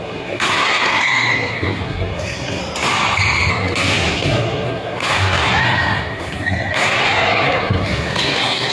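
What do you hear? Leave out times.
Badminton rackets striking a shuttlecock in a doubles rally.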